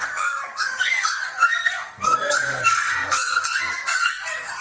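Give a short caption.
A litter of three-week-old Jamthund (Swedish Elkhound) puppies whining and yelping: many short, high-pitched cries overlapping without a break.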